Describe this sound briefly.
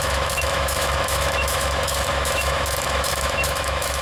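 Steady mechanical ticking and whirring.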